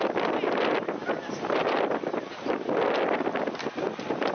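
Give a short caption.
Crowd of spectators cheering and shouting together, a dense wash of many voices, with wind buffeting the microphone.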